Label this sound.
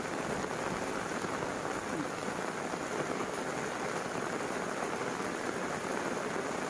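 rain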